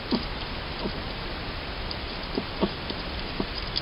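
A European hedgehog eating close up: faint, irregular smacking and chewing sounds, about five in four seconds, over a steady hiss.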